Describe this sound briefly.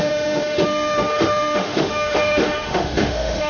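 A 1325 CNC router's spindle runs with a steady whine at one pitch while its bit carves profiled panel grooves into a wooden door.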